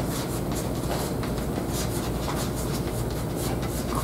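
Chalk being written on a blackboard: faint, irregular scratches and taps as the strokes are made.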